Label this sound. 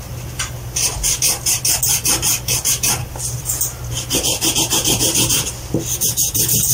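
marker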